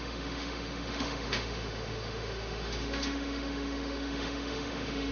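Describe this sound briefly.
Caterpillar excavator's diesel engine running steadily.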